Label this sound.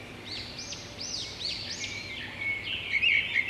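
bird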